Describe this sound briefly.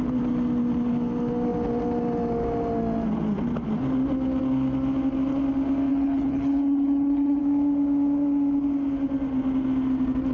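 Suzuki Bandit 600's inline four-cylinder engine pulling hard at high revs while the bike is ridden on track, its pitch rising and falling as it accelerates through bends.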